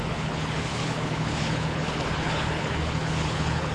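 Boat engine running with a steady low drone, over wind on the microphone and water noise.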